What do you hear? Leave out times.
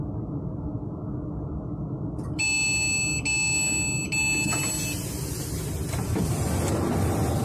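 Train carriage humming quietly while standing at a platform.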